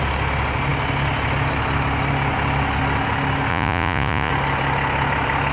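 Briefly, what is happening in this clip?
Diesel engine of a 2007 International 7600 tandem-axle truck idling steadily.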